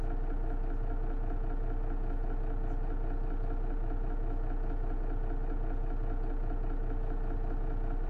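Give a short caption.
Mercedes-Benz Citaro Facelift city bus engine running steadily, heard from on board, a loud low hum with no revving.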